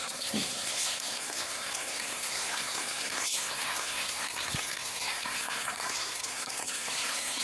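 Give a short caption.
Water gushing steadily from the outlet of a miniature toy water pump and splashing into shallow water, with a faint steady motor hum underneath.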